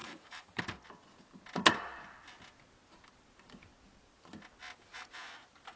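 Scattered clicks and knocks of hands handling a plastic RV tank vent cap and a cordless drill on the top of a plastic water tank, with two sharper knocks about a half and one and a half seconds in.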